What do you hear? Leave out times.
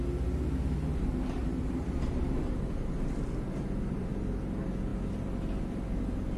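Cabin sound of a LiAZ 5292 low-floor city bus: its diesel engine running with a steady low hum, with a few light clicks and knocks.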